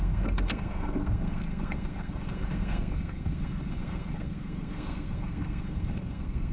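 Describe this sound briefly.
Small boat drifting on choppy lake water: water lapping against the hull under a low rumble, with scattered light clicks.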